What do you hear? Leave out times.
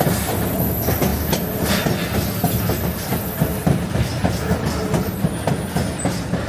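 Narrow-gauge passenger train cars rolling along the track, heard from on board: a steady low rumble with irregular clicks of the wheels running over the rail joints.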